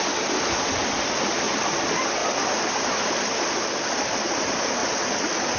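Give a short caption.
A shallow mountain stream rushing and splashing over a small rocky cascade, a steady rush of water. A steady high-pitched drone sits above the water noise.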